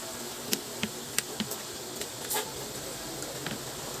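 Fork and spoon clicking on a plate as food is scooped up: a handful of light clicks over a steady hiss.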